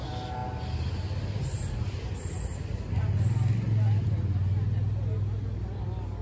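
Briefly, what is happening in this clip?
Busy pedestrian street ambience: passers-by talking over a deep rumble that comes and goes.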